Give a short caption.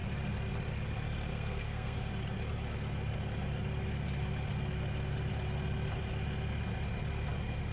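Off-road vehicle's engine idling, heard from inside the cabin.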